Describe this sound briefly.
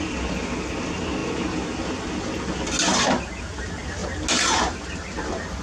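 A metal spatula clanks and scrapes against a steel wok as green vegetables are stir-fried.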